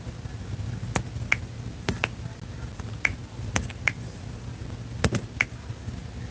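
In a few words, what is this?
phone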